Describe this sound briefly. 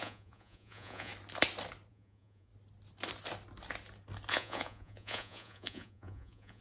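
Purple slime with confetti sprinkles being squeezed, kneaded and stretched by hand, giving clusters of short crackling, crinkly squishes.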